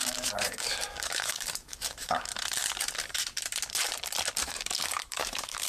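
Close-up crinkling and rustling of a trading-card pack wrapper and cards being handled, a dense run of irregular crackles.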